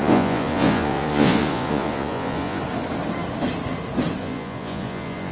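Livonia, Avon & Lakeville diesel-hauled freight train passing close by: wheels clicking over the rail joints above a rumble that fades as the train draws away, with one louder knock near the end.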